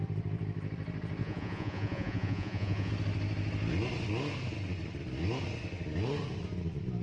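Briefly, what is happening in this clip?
Benelli BN600's 600cc DOHC inline four-cylinder engine idling through its twin under-seat mufflers.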